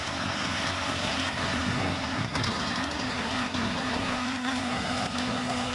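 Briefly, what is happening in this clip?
Six-cylinder diesel engine of a 1966 Case 930 Comfort King tractor running steadily as the tractor is driven.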